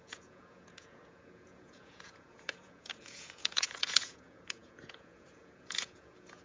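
Paper pages and fabric tabs being handled and pressed flat by hand on a sheet of kraft paper: scattered light clicks and taps, with a short spell of crinkling and rustling about three seconds in.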